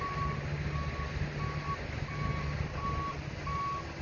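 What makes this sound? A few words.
reversing alarm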